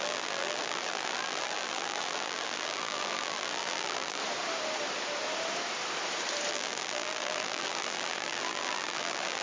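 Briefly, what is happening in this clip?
Man-made whitewater rushing steadily down the concrete channels of a river rapids ride.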